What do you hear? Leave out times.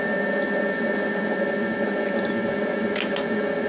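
Segway Ninebot ES4-800 electric scooter's hub motor spinning the wheel off the ground at 22 mph, a steady high-pitched whine with lower hum.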